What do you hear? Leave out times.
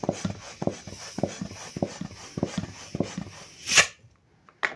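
Small plastic toy hand pump being worked fast to inflate a latex balloon.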